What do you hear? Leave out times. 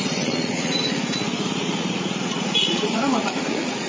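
Malpua batter deep-frying in a large wok of hot oil: a steady sizzle and bubbling, over background voices and street traffic.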